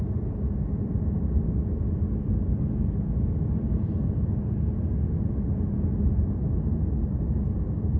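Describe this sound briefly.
Steady low rumble of a car driving at road speed, heard from inside the cabin: engine and tyre noise on the road.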